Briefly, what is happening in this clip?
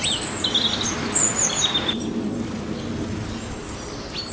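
Small garden birds chirping and calling: many short high chirps, scattered irregularly throughout, over a steady low background hum.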